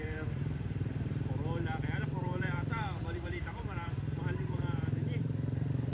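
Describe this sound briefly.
Honda PCX scooter being ridden along a street: a steady low drone of engine and road noise.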